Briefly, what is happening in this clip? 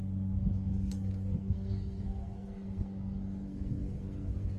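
Steady low machine hum at a constant pitch, like an engine or motor running without change. Scattered small snaps and rustles come from chili plant leaves being picked and handled.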